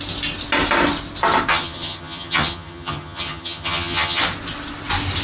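A thick 5 mm glass plate being handled and set in place, knocking and clinking against hard kitchen surfaces with short ringing knocks, the loudest about half a second in and smaller taps following over the next few seconds.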